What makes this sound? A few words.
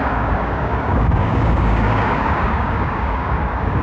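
road traffic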